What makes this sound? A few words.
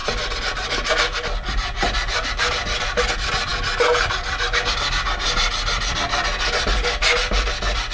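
sandpaper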